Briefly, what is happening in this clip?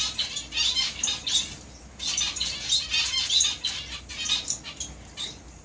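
Lutino cockatiel grinding its beak: bouts of fast, soft grating clicks with short pauses between them. This is typical of a contented, drowsy cockatiel settling toward sleep.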